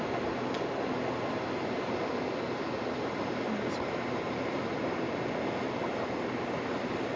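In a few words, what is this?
noise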